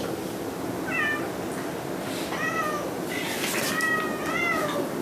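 A domestic cat meowing faintly: four short meows, each rising then falling in pitch, spaced about a second apart, with a brief rustle just before the third.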